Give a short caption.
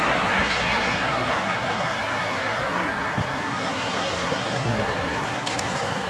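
Steady city street traffic noise.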